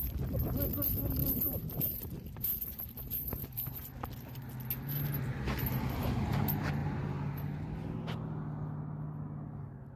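Heavy metal chain dog leash jangling and clinking as the dog walks and pulls on it. About halfway through, a steady low hum comes in and slowly fades.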